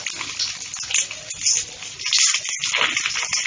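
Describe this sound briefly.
Stuffed brinjals sizzling in hot oil as they are laid into a frying pan with cumin and fennel seeds: a steady high hiss with irregular sharp crackles and spits.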